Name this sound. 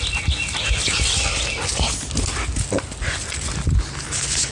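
animal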